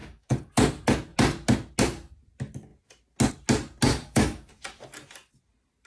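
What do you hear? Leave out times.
Small hammer tapping on a wooden lollipop stick held over a track pin, driving the pin in to fix model railway track down.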